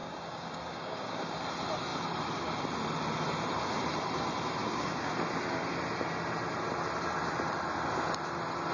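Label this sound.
fire engine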